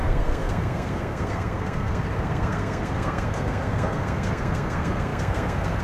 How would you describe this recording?
hilltop, wind SW 38 km/h, ZOOM F1, XYH-6 cap, Cerro Sombrero was founded in 1958 as a residential and services centre for the national Petroleum Company (ENAP) in Tierra del Fuego.